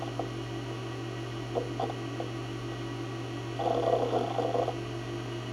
Ln., Sec., Zhongyang N. Rd., Beitou Dist - Open the host computer
Sound computer's hard drive, Zoom H6